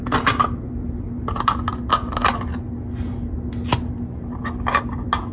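Small hard plastic toy kitchen pieces clicking and clattering together as they are picked up and handled, in irregular clusters of light taps.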